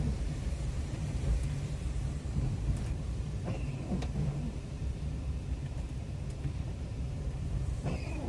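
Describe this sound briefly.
Inside a car in slow rainy traffic: a steady low engine and road rumble.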